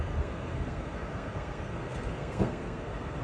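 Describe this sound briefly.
Steady low rumble of an R211A subway car running on the track and pulling into a station, with a couple of faint knocks.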